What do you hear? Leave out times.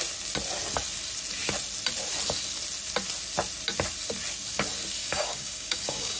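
Rice toasting in hot fat in a nonstick pot, sizzling.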